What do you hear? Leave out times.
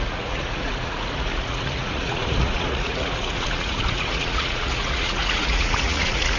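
Steady rushing water with a low hum underneath.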